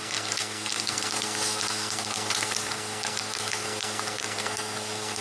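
Broth in an aluminium pressure-cooker pot on the heat, crackling and popping with irregular small ticks, several a second, over a steady low hum.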